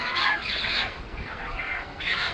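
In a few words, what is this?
bird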